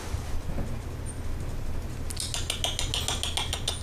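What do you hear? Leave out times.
A baby marmoset moving about on a wire cage: two bursts of rapid clicking and rattling, with a few faint, brief high squeaks, over a low steady hum.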